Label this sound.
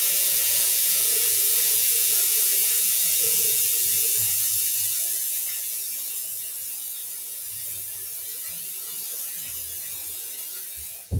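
aerosol spray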